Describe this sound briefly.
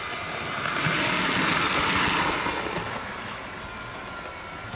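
Dapol OO gauge BR Class 52 Western model locomotive running light along the layout track.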